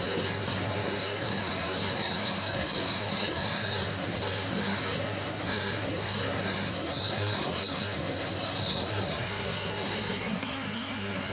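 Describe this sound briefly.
Warco WMT800 lathe-mill combo starting up and running with a steady motor hum while a boring tool opens out the bore of an aluminium end plate.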